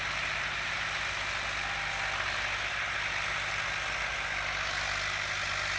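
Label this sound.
tractor engine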